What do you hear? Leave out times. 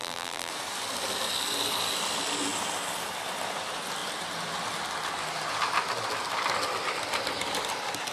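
Model HST (InterCity 125) train running on the layout's track, its electric motor whirring and its wheels clicking over the rail joints.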